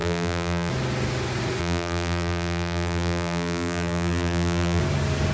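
Motorboat engine running steadily at speed, a constant low hum, with rushing wind and water noise over it.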